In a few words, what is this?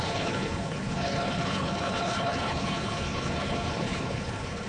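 freight train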